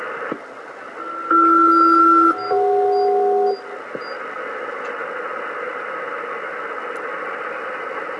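Kenwood TS-450S HF transceiver in upper sideband on an aeronautical HF frequency, giving steady static hiss between transmissions. About a second in, a SELCAL call sounds: two tones together for about a second, then after a brief gap a second pair of different tones for about a second, the signal that pages a particular aircraft to answer.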